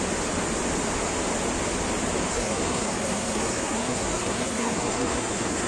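Shallow river running over stones and rocks: a steady, even rush of water.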